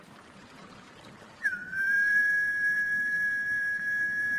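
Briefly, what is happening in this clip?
Whistle call for luring snakehead fish: four long, high whistles held on a nearly steady pitch.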